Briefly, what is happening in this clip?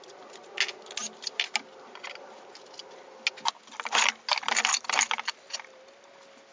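Scattered metallic clicks, clinks and rattles of a screwdriver and metal parts as a battery pack is worked on by hand.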